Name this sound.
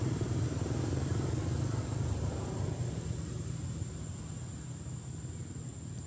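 vehicle engine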